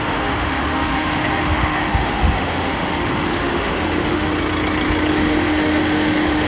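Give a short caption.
Street traffic ambience: a motor vehicle engine running steadily nearby.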